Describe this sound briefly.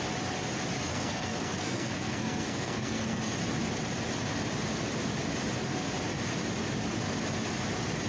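Bread crumb production line machinery running.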